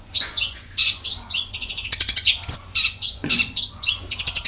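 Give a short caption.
Long-tailed shrike (cendet) singing, giving its mimicked kingfisher call ('tengkek'): repeated fast, high rattling phrases with short sliding whistles between them.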